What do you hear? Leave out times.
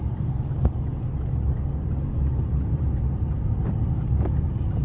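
Low, steady road rumble heard inside a moving car.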